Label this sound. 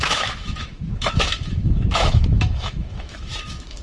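raking stones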